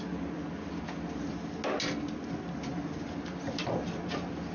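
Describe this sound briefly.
Metal bar clamps knocking and clicking against a wooden board and the workbench as they are set and tightened on a glue-up: several sharp knocks.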